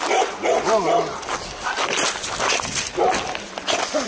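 Shelter dogs barking a few short times, with footsteps on the dirt yard.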